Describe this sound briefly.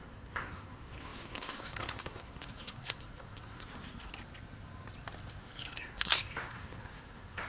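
Small fire of dry twigs catching and burning.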